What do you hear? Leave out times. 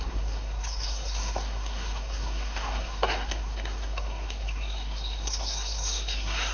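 Small mountain stream trickling and pouring over rocks, with a steady low rumble underneath.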